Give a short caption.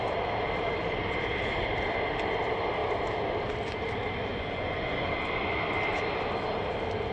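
F-15E Strike Eagle jet engines idling on the ground: a steady loud whine with constant high tones, swelling and easing slightly in level.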